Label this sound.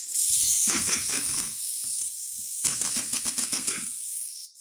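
hiss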